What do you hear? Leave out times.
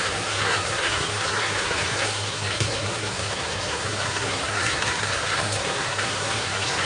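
Battered chicken pieces deep-frying in hot oil: a steady sizzle full of small crackles and pops, over a low steady hum.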